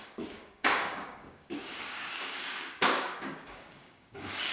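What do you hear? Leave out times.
Repeated scraping strokes of a drywall taping knife on plasterboard, spreading and smoothing joint compound.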